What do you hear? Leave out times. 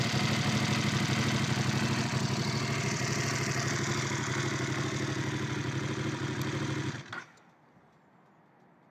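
Aprilia Caponord 1200's 90-degree V-twin with an Arrow titanium exhaust, idling steadily.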